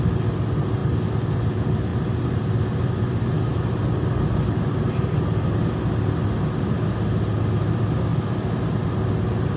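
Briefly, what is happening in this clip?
Marine diesel engine running at a steady speed: a constant low drone with a steady hum above it, unchanging throughout.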